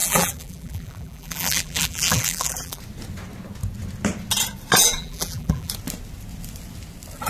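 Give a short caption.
A kitchen knife cutting through a red onion and knocking on a stone countertop, about half a dozen sharp knocks spread out, with the dry papery onion skin torn and peeled off by hand in rustling stretches.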